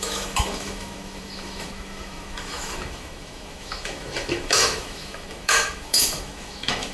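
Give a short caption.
Knife cutting through crisp toasted sandwiches on a plastic chopping board.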